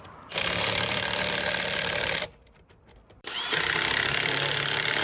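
Milwaukee cordless impact wrench hammering on a wheel's lug nuts in two runs of about two seconds each, with a short pause between.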